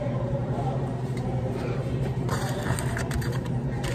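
Rubbing and scraping handling noise of a camera being moved and set in place, heaviest a little past halfway through, over a steady low hum.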